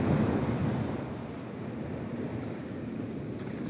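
Small sea waves breaking and washing up a sandy shore, a little louder in the first second, then a steady wash.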